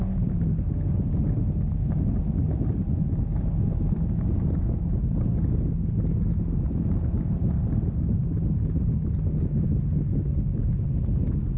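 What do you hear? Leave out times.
Mazda MX-5 NC's four-cylinder engine pulling at track speed, its note rising slowly and easing off a couple of times, heard from inside the open cockpit with heavy wind rush over the microphone.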